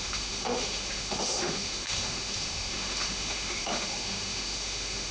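Wooden spatula stirring and turning chicken pieces in a wet sauce in a nonstick frying pan: a few soft scrapes and knocks, one sharp click about one and a half seconds in, and a last scrape about three and a half seconds in, then stillness.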